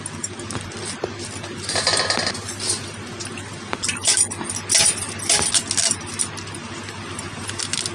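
Scattered sharp clicks and metallic clinks of okra being cut on an upright bonti blade and pieces dropping into a steel bowl, in short clusters with the loudest just past the middle, one clink ringing briefly.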